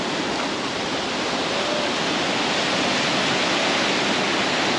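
Ocean surf washing up over wet sand close by: a steady, loud rush of foamy water.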